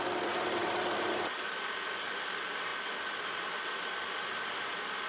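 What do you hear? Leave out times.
A steady mechanical hum with a few fixed tones and no rhythm.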